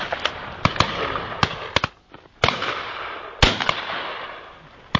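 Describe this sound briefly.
Shotguns firing in rapid, overlapping volleys from a line of guns at driven partridge and pheasant: dozens of sharp reports, some close and very loud, others fainter from guns further down the line, with only brief lulls.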